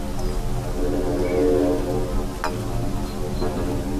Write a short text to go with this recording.
abandoned quarry near small village Marušići, many big prominent houses in Venice, Vienna and around are build with these beautiful white stones ... many test holes were here ones, I found only one of it now, others are stuffed with sand- day 1